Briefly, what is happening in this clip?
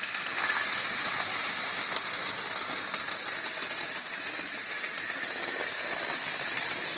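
Hornby OO-gauge model locomotives running round a layout pulling wagons: small electric motors whirring steadily with the wheels rattling on the track, swelling briefly a couple of times as a train passes close.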